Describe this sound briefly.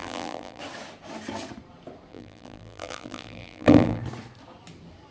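Cardboard and paperboard packaging being handled: a small retail box opened and moved about inside a cardboard shipping carton.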